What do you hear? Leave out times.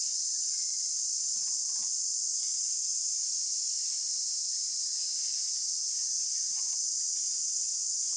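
A steady, high-pitched chorus of insects, an even shrill drone with no pauses.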